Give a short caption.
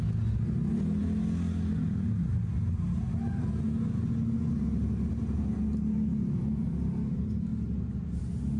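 A kitten meowing during rough play-fighting.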